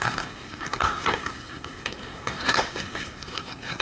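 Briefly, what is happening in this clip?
Packaging being handled: irregular rustling and crinkling with light clicks as small accessories, a power adapter and cables, are lifted out of a cardboard box's moulded tray.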